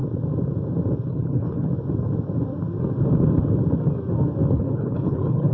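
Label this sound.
street traffic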